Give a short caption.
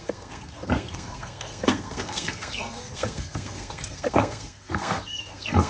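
Pigs grunting in short separate grunts, about seven over the span, with a few faint high chirps between them.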